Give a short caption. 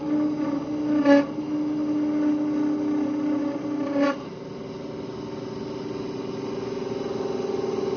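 A hand-held turning tool cutting a spinning solid brass workpiece on a wood lathe: a loud scraping with steady ringing tones and a few sharp ticks.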